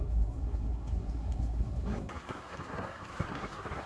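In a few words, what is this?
rain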